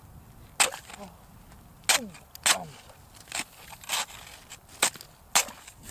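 Ice chisel chopping down into a fishing hole that has frozen solid, about seven sharp strikes on the ice at irregular intervals, several with a short falling ring after the hit.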